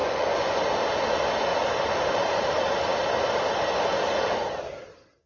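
Handheld hair dryer running, a loud steady blowing noise as it heats the temperature sensor, fading out about four and a half seconds in.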